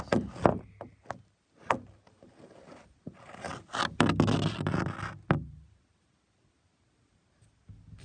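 Handling noise on the recording phone as it is picked up and moved: a few sharp knocks, then a loud stretch of scraping and rubbing against the microphone, and a softer bump near the end.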